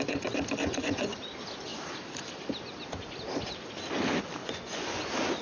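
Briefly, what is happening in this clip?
Mora carving knife shaving the bark off an elm root: a run of quiet, short scraping strokes.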